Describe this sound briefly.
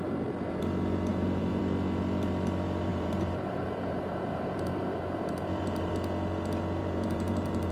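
ASUS X543UA laptop running with a steady whirring made of several steady tones, the noise its owner likens to a jet engine in a laptop that has broken down.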